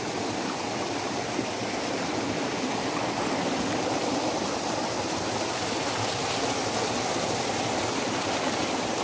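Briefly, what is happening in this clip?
Mountain stream water rushing and splashing over boulders in small cascades, a steady close-up rush of water.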